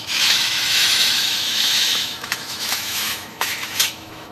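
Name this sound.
sprinkles pouring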